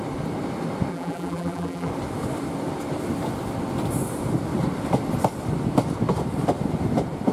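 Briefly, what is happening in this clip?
High Speed Train's Mark 3 coach running out of a station, with a steady rumble.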